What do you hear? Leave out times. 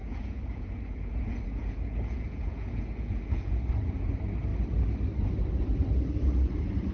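GWR Class 800 bi-mode train rolling slowly past at close range.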